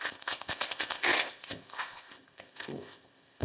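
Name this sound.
card pack wrapper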